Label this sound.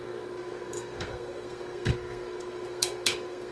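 switch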